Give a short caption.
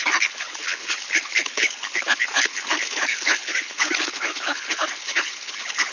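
Mallard ducks feeding together: fast clicking and rattling of their bills dabbling in seed and a plastic tub of feed.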